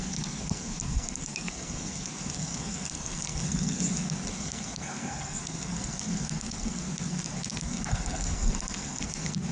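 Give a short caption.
Winter storm precipitation pattering.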